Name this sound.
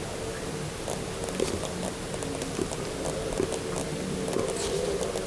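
mouse click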